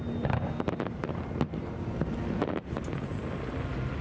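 Fireworks going off: a quick run of sharp bangs in the first three seconds over a steady low rumble.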